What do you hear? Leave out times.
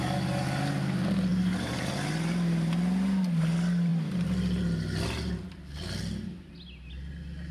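Jeep Wrangler on 35-inch tires climbing a steep dirt hill, its engine revving hard and repeatedly, the pitch rising and falling over and over under heavy load.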